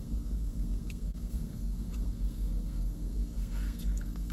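Steady low rumble of a parked truck's engine idling, heard from inside the cabin, with a few faint clicks.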